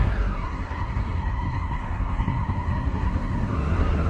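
Honda Africa Twin 1000's parallel-twin engine running at idle with a steady low pulse, picking up revs near the end as the bike starts to pull away. A whine falls in pitch during the first second, then holds steady.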